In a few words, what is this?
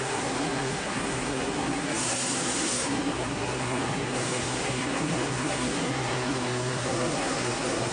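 train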